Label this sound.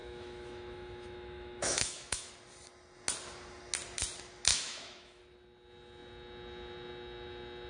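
MIG welder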